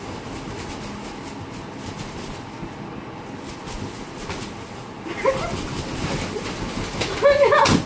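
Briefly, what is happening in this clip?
Green-winged macaw flapping its wings hard on a bedspread, the wingbeats coming in rustling bursts.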